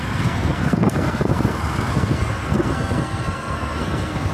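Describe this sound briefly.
Steady road and engine noise of a moving car, heard from inside the vehicle.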